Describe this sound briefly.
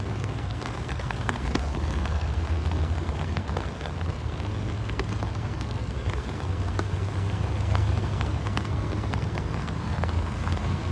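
Steady rain falling on wet paving, a constant hiss with scattered drop ticks.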